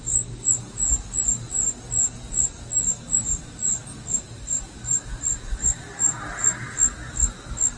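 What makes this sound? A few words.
cricket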